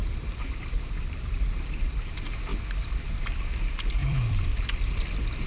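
Wind buffeting the microphone and small waves lapping against a kayak hull, as a steady low rumble and hiss. A few light clicks come through about halfway.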